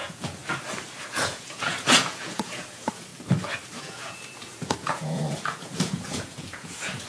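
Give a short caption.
A Doberman puppy and a corgi play-fighting: scattered scuffles and knocks of paws and bodies on the floor.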